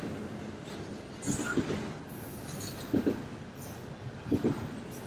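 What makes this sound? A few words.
freight train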